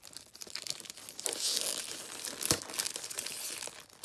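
Tissue paper and honeycomb paper wrapping rustling and crinkling as hands handle a perfume box in its packaging, with a sharp click about two-thirds of the way through.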